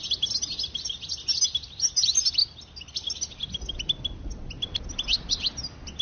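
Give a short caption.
European goldfinch singing.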